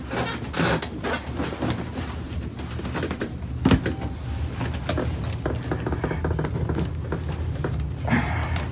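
Scattered soft rustles and handling noises from plastic-bagged boots, tissue paper and socks being handled, with one sharp knock about three and a half seconds in.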